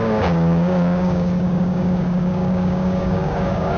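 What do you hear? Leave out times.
Saloon race car engine running hard at racing speed.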